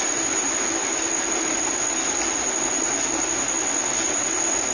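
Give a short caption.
A faint, continuous high-pitched tone, unbroken and steady in pitch, over a weaker low hum.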